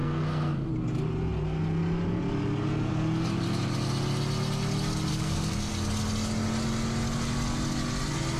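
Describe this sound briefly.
Pickup truck V8 engine pulling at full throttle in a roll race, heard from inside the cab.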